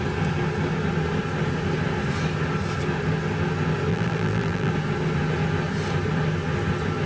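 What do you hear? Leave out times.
A steady machine hum, with a few faint soft swishes of a kitchen knife drawn in single pulls through seared bonito onto a wooden cutting board.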